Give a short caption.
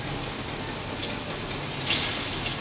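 Automatic folder gluer for corrugated boxes running steadily.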